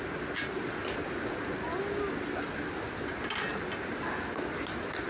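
A single louder knock about three and a half seconds in as the round metal lid is set on the charcoal brazier. Then several quick sharp claps as hands are clapped together to dust them off. A steady outdoor hiss runs underneath.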